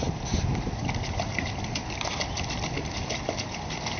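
A cairn terrier pawing and splashing in the shallow water of a plastic paddling pool: a steady run of quick, irregular slaps and splashes.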